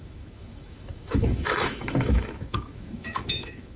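Small metal lock parts of a DOM 333S cylinder being worked apart by hand. About a second in there is a faint sliding scrape with a sharp clink, then a quick run of small metallic clicks near the end.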